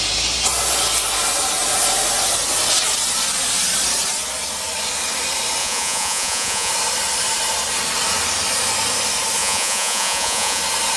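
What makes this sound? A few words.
hiss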